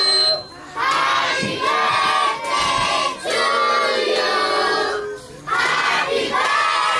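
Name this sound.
children singing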